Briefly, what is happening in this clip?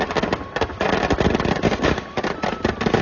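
Firecrackers packed inside a burning Ravana effigy going off in a rapid, continuous crackle of bangs during Ravan Dahan.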